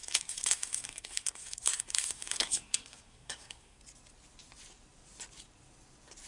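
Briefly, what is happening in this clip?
Stiff cardboard baseball trading cards being handled and slid against one another by hand.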